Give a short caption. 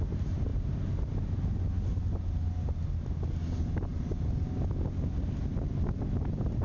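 Wind buffeting the microphone over the low, steady rumble of a sports car's engine and tyres driving along a narrow lane.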